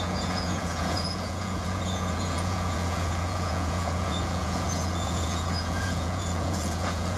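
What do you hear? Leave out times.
Heavy diesel engine of earthmoving machinery working under changing load.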